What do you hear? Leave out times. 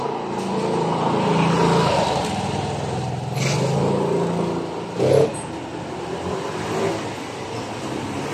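Small motor scooters riding past at low speed, engines running.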